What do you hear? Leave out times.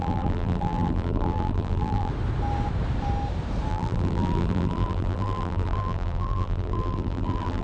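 Wind rushing over the microphone in flight.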